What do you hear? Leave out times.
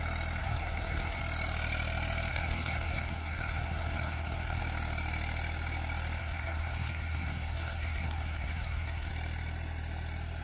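Eicher 380 tractor's three-cylinder diesel engine running steadily under load while it pulls a rotavator through wet paddy mud. It grows gradually fainter as the tractor moves away.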